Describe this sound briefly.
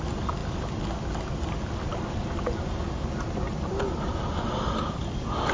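Steady wind rumble on the microphone.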